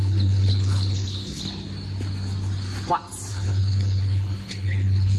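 Outdoor backyard ambience: a low, steady rumble that swells and fades, with faint bird chirps above it. A single short click comes a little past halfway.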